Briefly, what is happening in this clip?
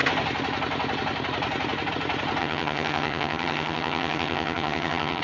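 Diesel-powered circular sawmill running, the engine's steady rapid clatter driving a large circular blade through a teak log.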